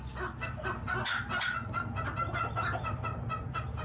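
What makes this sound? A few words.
chick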